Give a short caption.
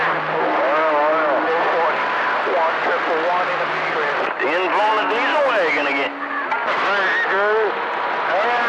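CB radio receiver on channel 28 (27.285 MHz) picking up long-distance skip.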